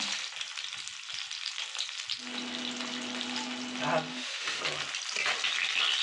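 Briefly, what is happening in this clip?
Small sea fish sizzling as they fry in hot mustard oil in an iron kadai, with clicks and scrapes of a metal spatula turning them.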